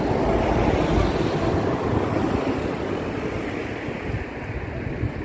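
Sea waves washing and wind blowing across the microphone, a steady rushing noise that eases a little in the second half.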